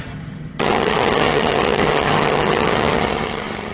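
A short low rumble, then from under a second in the steady rushing hiss of an automatic car wash's water spray or drying blowers, fading out toward the end.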